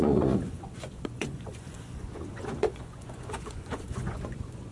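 Fishing net and its brick weight being handled over the side of a wooden boat. A loud noisy burst comes in the first half second, then scattered knocks and clicks follow.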